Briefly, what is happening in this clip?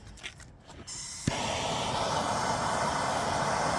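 Handheld gas plumbing torch.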